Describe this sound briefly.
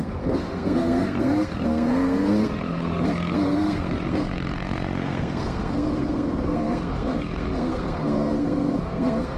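Off-road motorcycle engine running under way, rising and falling in pitch as the throttle is worked.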